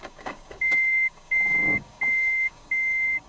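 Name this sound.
reverse beeper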